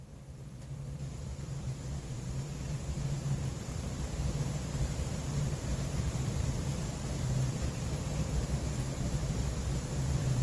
Soundscapes > Nature
Raining, sounds of overhead jet, thunder or wind noises.